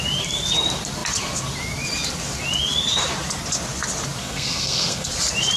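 Birds calling in the background: short rising chirps every second or two, over a steady low hum with scattered light clicks.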